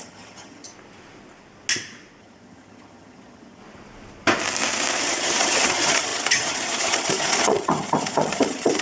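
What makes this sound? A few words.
sparkler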